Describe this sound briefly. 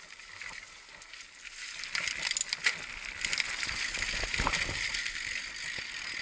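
Mountain bike riding down a dirt trail: tyre and trail noise with rattling and clicking from the bike, building up from quiet as it gets going.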